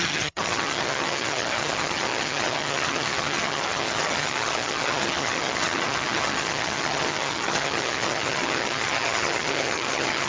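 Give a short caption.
Steady rushing of flowing water, a forest stream or small waterfall.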